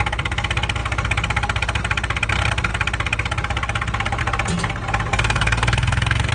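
Tractor engine idling with a fast, even chug; the sound dips briefly near the end.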